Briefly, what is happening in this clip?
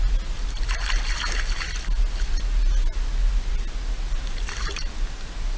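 River water splashing and sloshing around a landing net holding a netted brown trout.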